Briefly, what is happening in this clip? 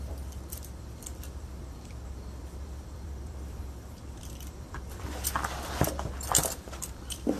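Stacked glass and metal bangles clinking on the wrists as the hands work fabric and handle a pair of scissors: scattered light clicks and jingles.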